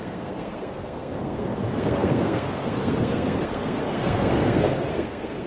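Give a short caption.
Wind gusting against a body-worn camera's microphone.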